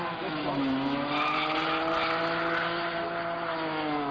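Drift car's engine held high in the revs, its pitch dipping briefly about half a second in, with the rear tyres spinning and squealing as the car slides sideways.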